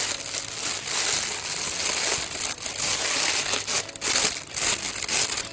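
A plastic bag of whipped cream crinkling and rustling as it is handled, dying away near the end.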